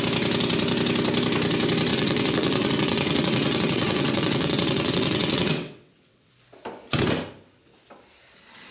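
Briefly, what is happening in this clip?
Pneumatic sand rammer hammering rapidly as it packs foundry sand into a mold flask: a short burst.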